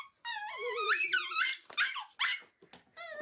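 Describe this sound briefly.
Small dog whining and yipping in a run of wavering, high-pitched cries, upset by a plastic water bottle it is afraid of.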